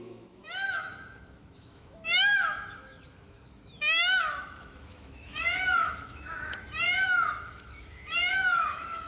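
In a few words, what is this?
bird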